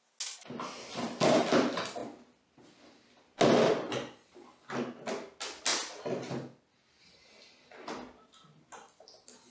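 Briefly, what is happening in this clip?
Hand-opening a plywood shipping crate with metal edging: irregular scraping, clicking and clattering as its corners and lid are worked at.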